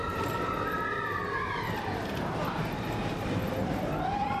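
Roller coaster train rumbling along its track, with riders' long screams sliding up and down in pitch over it, several voices overlapping.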